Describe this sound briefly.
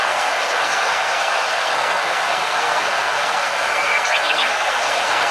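Japanese wagtail singing: scattered short, high, thin notes.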